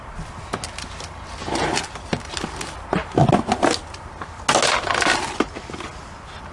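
A rigid plastic tub lid being prised open and lifted off: clusters of sharp plastic cracks, clicks and clatters, the loudest about three and a half and four and a half seconds in.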